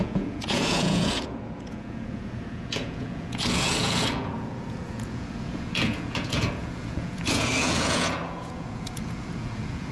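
Milwaukee M12 cordless impact driver backing sheet-metal screws out of an AC condenser's fan grille, in three short runs of under a second each, about 0.5, 3.5 and 7.5 seconds in. A few light clicks fall between the runs.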